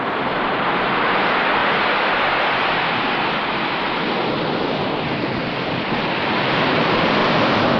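Ocean surf washing onto a sandy beach: a steady rushing noise that swells a little near the end.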